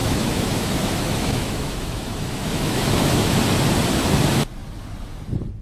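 Heavy floodwater rushing through open dam spillway gates: a steady, even rush of water noise. It cuts off abruptly about four and a half seconds in, leaving only a faint hiss.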